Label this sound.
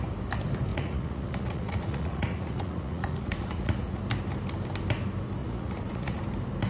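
mechanical keyboard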